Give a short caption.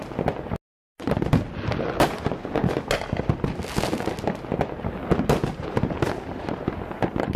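Fireworks going off in a dense, continuous barrage of rapid bangs and crackles that overlap without pause.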